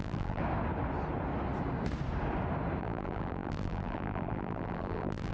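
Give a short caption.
Daytime fireworks display.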